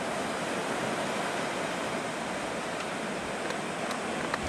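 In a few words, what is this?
train horn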